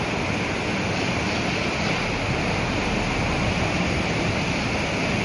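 Steady rushing of rain-swollen river water, with wind buffeting the microphone.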